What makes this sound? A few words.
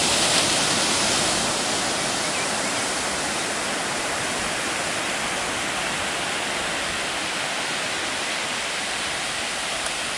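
ocean surf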